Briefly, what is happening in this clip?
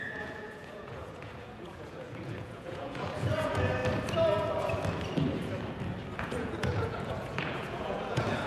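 Indoor futsal play on a wooden court in a large hall: players' voices calling out, repeated ball kicks and bounces, and short high squeaks of shoes on the floor.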